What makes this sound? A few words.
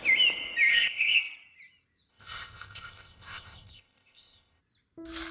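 toy motor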